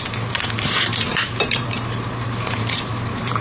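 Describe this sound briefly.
Plastic gloves crinkling as hands crack and pull apart a piece of raw marinated crab, with shell snaps and wet tearing.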